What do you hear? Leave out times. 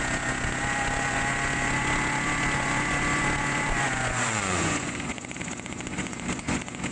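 Zenoah Komatsu 26 cc two-stroke brush cutter engine running.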